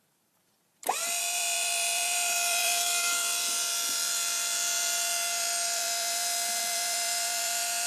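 Sunstream SunLift boat lift's battery-powered hydraulic pump motor: a short burst right at the start, then about a second in it starts and runs with a steady whine, driving the lift.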